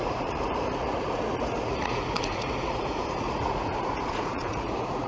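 Steady rush of a small waterfall of water spilling into the lake, with two faint clicks about two seconds in.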